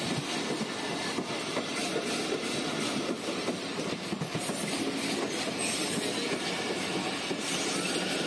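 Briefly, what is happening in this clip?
Passenger train coaches rolling past on the adjacent track at very close range.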